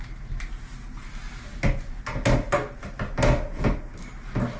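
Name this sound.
hand tools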